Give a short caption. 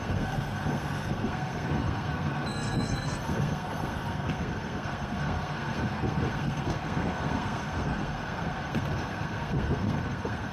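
Steady wind rush over the microphone of a camera mounted on a road bicycle ridden at about 22 mph, with road noise underneath.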